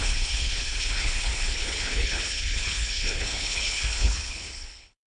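Pressure washer jet spraying water onto a car's bonnet: a steady hiss of spray over a low rumble, fading and then cutting off about four and a half seconds in.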